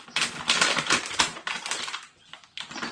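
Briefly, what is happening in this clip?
Dry Frolic dog-food kibble rattling and clattering in long bursts of fast little clicks, as it is scooped from its bag and poured into a plastic bucket of pellet groundbait.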